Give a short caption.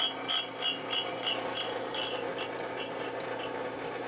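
Delta 12-inch hand surface grinder running steadily.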